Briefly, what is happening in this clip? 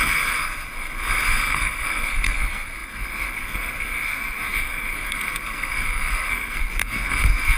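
Mountain bike rolling fast down a loose gravel trail, heard from the rider's camera: a steady crunching hiss of tyres on gravel with wind buffeting the microphone.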